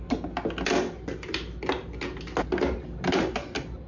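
Plastic makeup bottles and tubes being set down into a clear acrylic organizer, clicking and tapping against it in an uneven string of sharp taps, the loudest about a second in and again past three seconds.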